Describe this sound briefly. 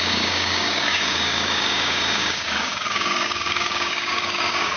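Electric drill boring a hole through the bottom of a thin plastic bucket.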